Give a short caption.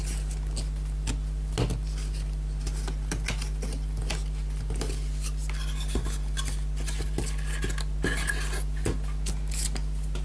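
Thin wooden puzzle pieces being handled and fitted together: faint scattered clicks, taps and scrapes, with a few sharper clicks.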